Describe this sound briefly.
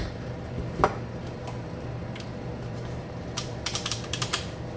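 Plastic case of a Zimmer ATS 2000 tourniquet unit being pried open: scattered clicks and knocks as the front panel comes away from the back housing.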